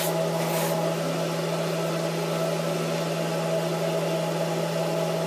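Steady low hum under a faint hiss: the room tone of a quiet indoor recording, with two faint soft noises about half a second and half a second in.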